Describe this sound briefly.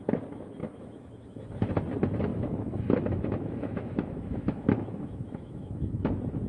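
Fireworks display.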